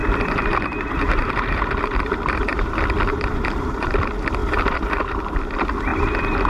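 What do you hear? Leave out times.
Riding noise of a bicycle on a gravel track, picked up by a camera riding with it: steady rumble of tyres on gravel and wind rushing over the microphone.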